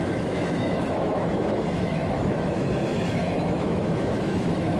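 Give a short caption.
Empty intermodal flatcars of a Union Pacific freight train rolling past close by at steady speed: a continuous rumble of steel wheels on rail, with thin high wheel-squeal tones and repeated clicks from the wheels crossing rail joints.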